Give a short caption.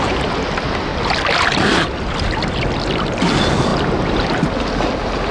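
Small sea waves washing onto a pebble beach.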